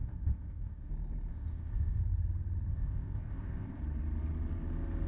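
Mercury 50 hp outboard motor running steadily, driving a bass boat across the water, with water rushing along the hull.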